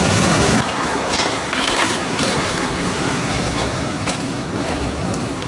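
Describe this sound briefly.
Steady rush of flowing river water.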